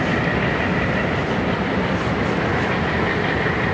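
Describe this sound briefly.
Diesel locomotive running as it approaches slowly.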